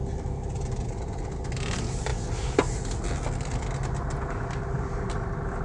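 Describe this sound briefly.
Inside the cabin of a 2020 Skoda creeping along at walking pace: a steady low engine and road hum, with a few light clicks and rustles.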